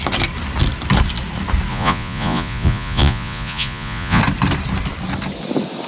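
Keys jangling on a key ring while a key is worked in a Kwikset door deadbolt, with a run of sharp metal clicks for the first four seconds or so, then thinning out.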